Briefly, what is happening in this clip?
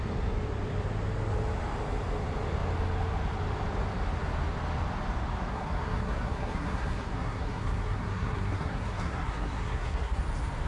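Steady city traffic noise at a wide road intersection: cars passing with a continuous low rumble.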